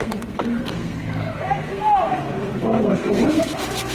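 Men's voices calling and shouting across an open football pitch, the loudest shout about two seconds in. A few sharp clicks come in the first second.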